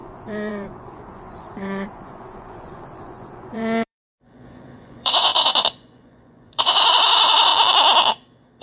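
Sheep bleating three times in a wavering voice, the middle bleat the longest, starting about four and a half seconds in after fainter bird chirps.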